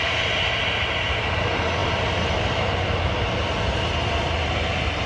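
Airbus A320 jet engines running steadily as the airliner taxis along the runway: an even rumble under a broad hiss.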